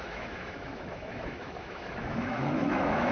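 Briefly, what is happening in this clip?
SUV engine revving while its wheels spin and churn the water.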